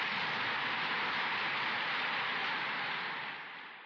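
Audience applause, heard through an old 1939 concert recording with a dull, narrow sound, fading away near the end.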